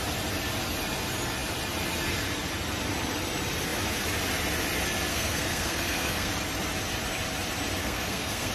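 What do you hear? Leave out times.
Takamaz X-15 CNC lathe running a cut.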